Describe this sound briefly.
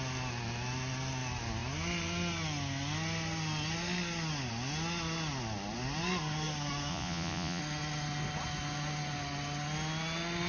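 Gasoline chainsaw running steadily while cutting into the base of a large dead tree trunk.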